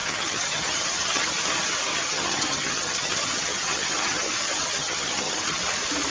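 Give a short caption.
Steady rain falling on grass and leaves, an even hiss without a break.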